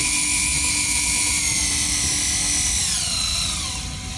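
Electric fishing reel's motor whining as it winds in line, with the bent rod under load. The high whine holds steady, then drops in pitch and dies away about three and a half seconds in.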